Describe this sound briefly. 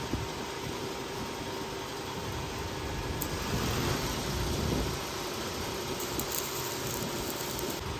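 Arc welding on steel tubing: a steady crackling hiss from the arc over the low, even hum of an engine running steadily.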